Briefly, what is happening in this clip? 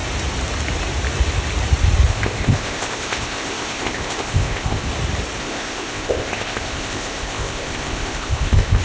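Steady rain, an even hiss.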